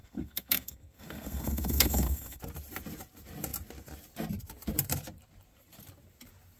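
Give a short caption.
Irregular handling noise of hand work on a UTV's dash: corrugated plastic heater ducts being pushed onto the heater box and a plastic dash panel being handled.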